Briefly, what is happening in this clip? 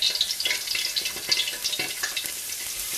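Tomatoes and scrambled egg sizzling in hot oil in a wok as a spatula stirs them, a steady high hiss broken by a few sharp knocks of the spatula against the pan.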